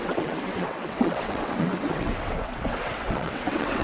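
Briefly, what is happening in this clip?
Sea water sloshing and splashing close to the microphone, mixed with wind noise on the mic.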